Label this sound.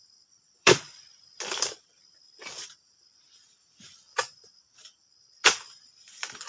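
pole cutter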